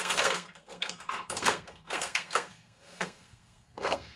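Small metal parts of an Abu Garcia 6500 C3 baitcasting reel handled and set down on a plastic tray: a run of short, irregular scrapes and clicks as a drag washer stuck in the reel's side plate is worked at.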